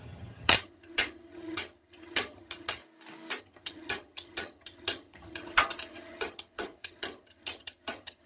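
A wooden block knocking again and again against the steel shell of a foundry sand muller, about two to three hits a second with a short metallic ring after each, tapping the shell down to seat it on the muller's base.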